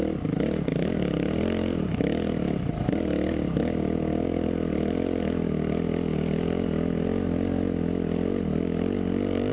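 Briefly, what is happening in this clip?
Dirt bike engine close to the microphone, its pitch rising and falling with the throttle, with a few sharp revs.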